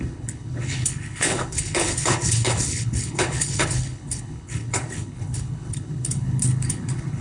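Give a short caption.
Scattered light clicks and taps from hands smoothing dough balls between the palms and moving on a stone counter, over a steady low hum.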